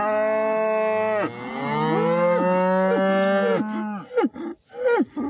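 Scottish Highland cattle mooing loudly: one long moo, then after a short break another long moo with a second cow joining in over it, dying away about four seconds in.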